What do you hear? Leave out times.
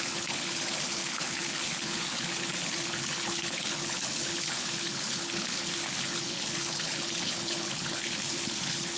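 Small floating fountain in a reflecting pool.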